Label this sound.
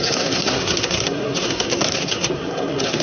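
teleprinter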